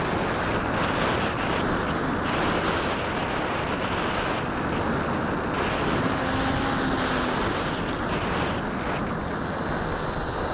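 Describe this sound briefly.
Onboard audio of a Bixler 2 electric foam model plane in flight: steady wind rush over the camera mounted on the airframe, with the hum of its brushless outrunner motor and 8x5 propeller.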